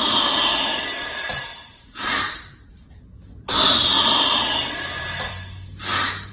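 JD Medical LAVC-2000-D large-animal anesthesia ventilator cycling at a high inspiratory flow rate. Each breath starts with a sudden rush of hissing gas that lasts about two seconds, then a short whoosh follows. This happens twice, about four seconds apart.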